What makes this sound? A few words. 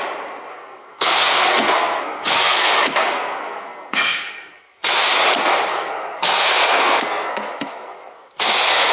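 pistol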